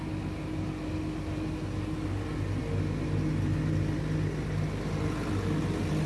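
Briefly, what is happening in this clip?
Large engine of the well-drilling machinery running steadily.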